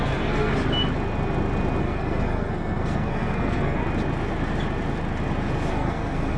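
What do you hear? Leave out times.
Hino PA-KR234J1 city bus running, heard from inside: a steady drone of engine and road noise, with a few brief high-pitched beeps scattered through.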